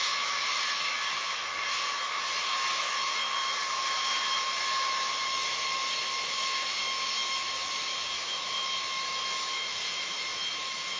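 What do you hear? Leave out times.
Boeing B-52H Stratofortress's eight Pratt & Whitney TF33 turbofan engines whining steadily at low taxi power as the bomber rolls past, several high tones held over a steady hiss.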